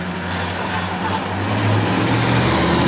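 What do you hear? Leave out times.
1949 Kurtis Sports Car's Edelbrock-built Ford flathead V8 running as the car drives past.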